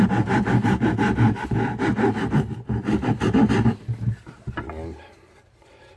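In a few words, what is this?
file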